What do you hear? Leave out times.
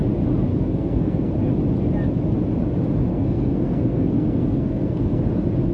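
Steady cabin noise inside a jet airliner on descent: engine and rushing air, a dense, even low rumble with no change.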